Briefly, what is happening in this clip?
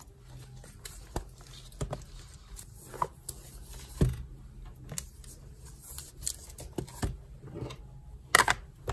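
Irregular taps, clicks and light rustles of things being handled and set down on a desk, over quiet room tone.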